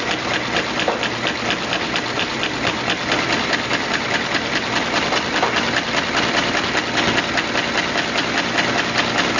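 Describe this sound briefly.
Heavy industrial sewing machine stitching through a thick leather boot sole: a rapid, even run of needle strokes.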